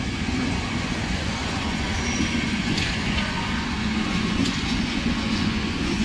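Czech Railways passenger coaches rolling past on the station track: a steady low rumble of wheels on rails, with a few sharp clicks as the wheels pass over rail joints.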